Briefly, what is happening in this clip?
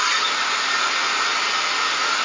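Hair dryer blowing steadily to dry wet acrylic paint.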